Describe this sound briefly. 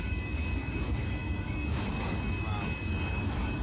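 Freight train of autorack cars rolling slowly past, a continuous low rumble with thin, steady high-pitched tones ringing over it.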